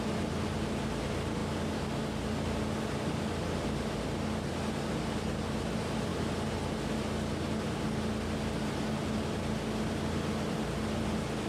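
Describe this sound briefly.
JR Kyushu diesel railcars: a KiHa 185 runs along the platform with wheel and rail noise.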